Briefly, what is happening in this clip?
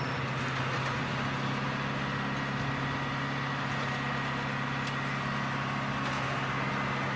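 Farm tractor engine running steadily while pulling a tillage implement across a field, a constant drone with a low hum.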